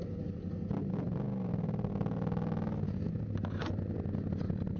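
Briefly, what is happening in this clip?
Several sport-motorcycle engines running together at low speed, with a steady rumble.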